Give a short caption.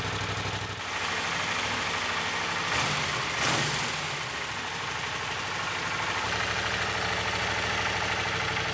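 Honda CX500's V-twin engine idling steadily while its carburettors are synchronised.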